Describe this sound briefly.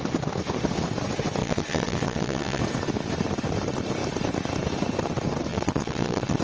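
Wind buffeting the microphone over the steady rumble of vehicles driving at speed: a RÁBA H14 military truck on the move, filmed from a vehicle travelling alongside.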